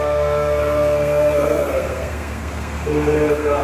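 A man's voice chanting Sikh devotional simran in long, steady held notes. The first note breaks off about two seconds in, and a second held note starts a second later.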